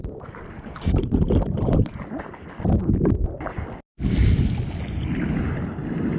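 Water splashing and sloshing against a camera held at the surface as a bodyboarder paddles with his hands, in irregular splashes. A little past halfway the sound cuts out for an instant, then a steadier rush of water follows.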